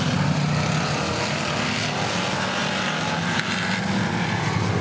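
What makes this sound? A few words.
race car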